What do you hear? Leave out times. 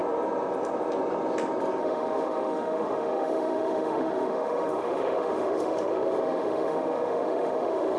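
Motorized projection screen rolling up.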